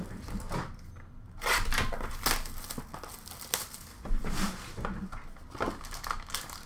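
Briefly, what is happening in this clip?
A trading-card pack's foil wrapper is handled and torn open by hand, with the cardboard box handled along the way.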